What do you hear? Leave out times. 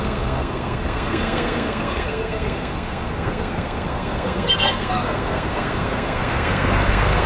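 Murmur of many men talking at once outdoors, with no single voice standing out.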